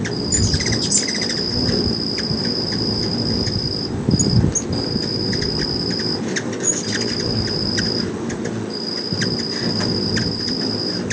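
Hummingbirds' wings humming as they hover close around a hand-held feeder, with scattered short high chip notes. Behind them runs a steady high insect trill that breaks off briefly every few seconds.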